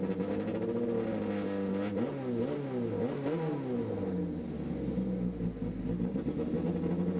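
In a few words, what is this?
race car engine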